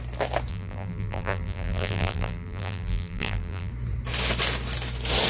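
Handling of a small crossbody phone bag: rustling and crinkling as it is turned over and its flap lifted, with one sharp click about three and a half seconds in and a louder stretch of rustling a little later.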